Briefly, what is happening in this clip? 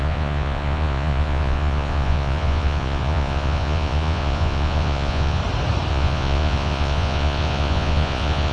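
Steady rushing roar of water pouring from the outlets at the base of Wolf Creek Dam into the river, with a deep rumble underneath.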